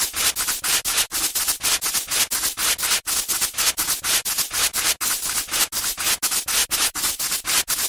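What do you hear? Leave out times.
Dense, even scratching and crackling noise made of many rapid small clicks, starting abruptly out of silence.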